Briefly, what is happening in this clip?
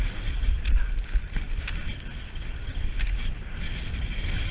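Cross-country skis hissing as they glide on packed snow, with wind rumbling on the microphone and a few sharp clicks.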